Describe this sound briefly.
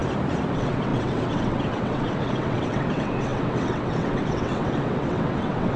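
Steady rushing woodland background noise.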